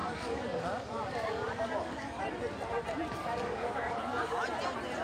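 A dense crowd talking at once: many overlapping voices in a steady babble, with no single voice standing out.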